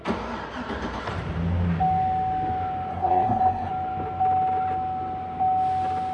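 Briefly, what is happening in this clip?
After a brief clatter, a 2003–2006 GM full-size truck's engine is cranked and fires up, settling into a low idle. Soon after it starts.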